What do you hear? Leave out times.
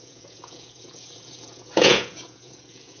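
A glass lid is taken off a pot of soup.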